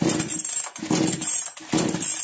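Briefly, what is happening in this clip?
Kisan Kraft KKC SP6522 two-stroke petrol chainsaw being pull-started.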